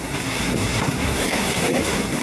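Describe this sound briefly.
Two people biting into and chewing frosted Pop-Tart toaster pastry: faint, scattered crunching and mouth noises.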